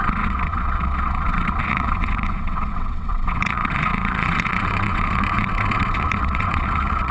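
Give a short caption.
ATV engine running steadily while riding under way.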